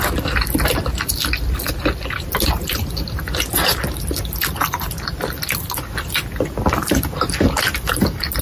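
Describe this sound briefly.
Two people eating tilapia stewed in coconut milk with rice by hand, close to the microphone: wet chewing and lip smacking, with a steady run of irregular sharp clicks and a few louder smacks.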